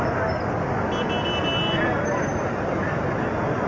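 Dense, steady babble of a large street crowd, many voices talking at once, mixed with traffic noise. A brief high-pitched tone sounds about a second in and lasts about a second.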